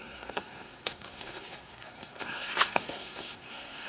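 Heavy cardstock scrapbook pages being handled and opened out: soft paper rustling with a few light taps and clicks.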